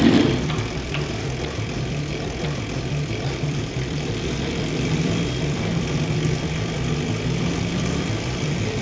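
Electric Crazy Cart go-kart driving under its own steering, its electric drive and steering motors giving a steady low hum whose pitch shifts in small steps.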